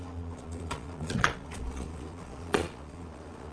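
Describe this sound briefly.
Rain pattering steadily on the trailer's roof, under a steady low hum, with a few sharp knocks and clicks from handling.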